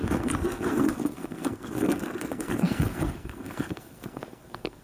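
Rustling and scraping as a big wallet is pushed into a packed Louis Vuitton Speedy 25 coated-canvas handbag, with a few sharper knocks; it dies down about four seconds in.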